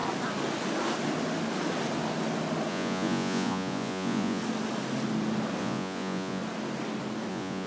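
Surf and rushing water with the steady low drone of boat engines underneath.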